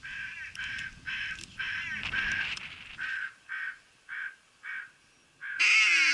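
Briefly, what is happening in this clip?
Hooded crows cawing in a long, rapid series of short, harsh calls.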